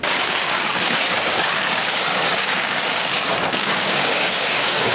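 Crinkly plastic snack bags rustling and crackling as they are pushed around and dug through. The crackle starts abruptly just after the start and stays loud and dense throughout.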